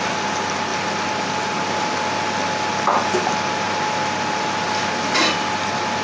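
Chopped onions frying in a pot on a gas hob: a steady sizzling hiss, with two short knocks, about two and a half seconds in and again near the end.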